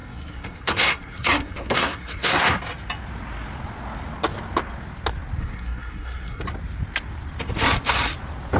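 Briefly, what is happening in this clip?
Sheet-metal cabinet panels of a packaged rooftop air-conditioning unit being pulled off and handled. The panels make irregular metal clanks and rattles, some in quick bursts of several.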